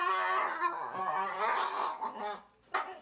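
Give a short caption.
Large dog 'talking': long drawn-out vocal noises with a wavering, bending pitch.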